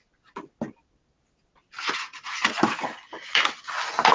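Paper pages of a hardcover picture book being turned by hand: a couple of small clicks, then from about two seconds in, a run of paper rustling with a few sharper snaps.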